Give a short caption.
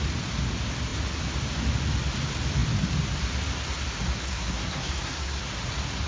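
Thunder rumbling low and long over steady heavy rain.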